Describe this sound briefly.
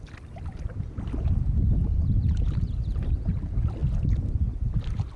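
Canoe being paddled with a double-bladed paddle: repeated paddle strokes and water against the hull, under a low wind rumble on the microphone.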